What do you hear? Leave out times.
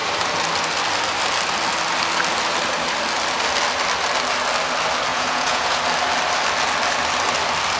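Model diesel locomotives running on a model railroad layout: a steady, noisy whir.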